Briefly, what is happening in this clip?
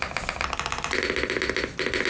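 Fast typing on a Bulwark custom mechanical keyboard with Mode Obscura switches, an aluminium plate, SkiiData keycaps and the bottom silicone dampening installed.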